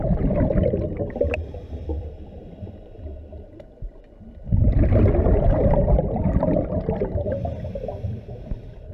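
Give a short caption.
Scuba diver breathing through a regulator underwater.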